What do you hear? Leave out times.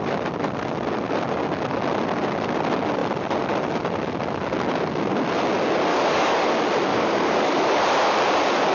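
Rushing freefall wind buffeting the camera's microphone during a tandem skydive.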